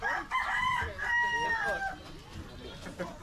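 A rooster crowing once, a loud call of about two seconds that ends on a long, slightly falling note.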